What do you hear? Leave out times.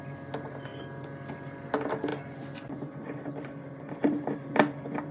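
Light, irregular wooden taps and clicks as strips of a glued-up board are knocked into line and steel pipe clamps are handled.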